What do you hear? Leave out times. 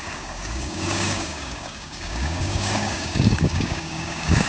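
2014 Jeep Grand Cherokee WK2 driving through mud and standing water in its mud setting without four-wheel low, the engine revving up and down again and again as the tyres churn and splash.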